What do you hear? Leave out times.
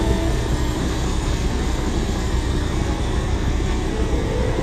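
Steady low rumble of motor vehicles running.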